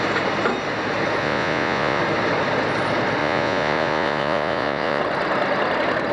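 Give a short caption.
Single-turbo pro stock pulling tractor engine running flat out under load while dragging the sled, with a steady engine drone.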